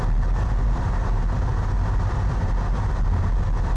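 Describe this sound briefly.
Steady low rumble of a car driving, engine and tyre noise heard from inside the cabin, with no change in pace throughout.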